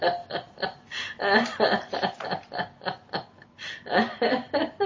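A woman laughing in quick runs of short ha-ha pulses, several bouts with brief breaks for breath in between. It is deliberate laughter-yoga laughing.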